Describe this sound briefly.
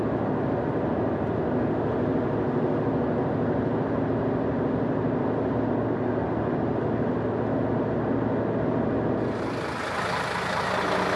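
Steady engine and tyre noise heard inside a car driving at motorway speed, a low, even hum with road noise.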